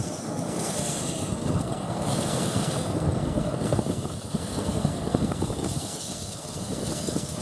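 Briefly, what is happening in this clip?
Small Chinese engine running steadily, driving a drum thresher as bundles of rice are fed into the spinning drum, with rushes of rustling and thrashing as the straw and grain are beaten off.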